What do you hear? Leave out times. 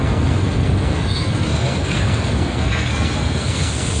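Freight train of covered hoppers and boxcars rolling past close by: a steady, loud rumble of steel wheels on the rails with clickety-clack over the joints, and brief high-pitched wheel squeals a few times.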